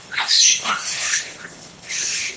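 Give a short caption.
Parrots in a wire aviary, macaws with small parakeets: scattered short, harsh squawks and chatter at irregular intervals.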